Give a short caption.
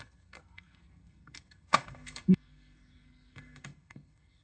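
Handling noises: a dozen or so scattered sharp clicks and knocks.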